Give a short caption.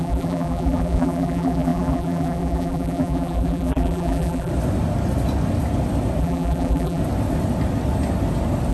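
Steady low roar of a commercial noodle kitchen around large pots of boiling water, with water running and splashing.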